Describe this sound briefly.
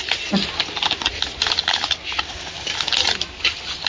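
Crinkling.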